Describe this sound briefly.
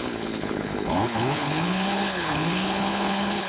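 Komatsu Zenoah G3500T 35cc two-stroke top-handle chainsaw idling.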